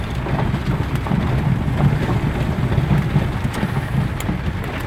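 Steady engine and road noise of a Toyota 4x4 heard from inside the cabin, driving slowly on a dirt road, with rain falling on the windshield.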